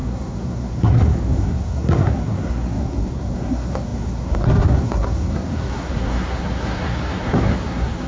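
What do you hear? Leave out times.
Aerial fireworks shells bursting, about ten sharp booms at uneven intervals over a steady low rumble.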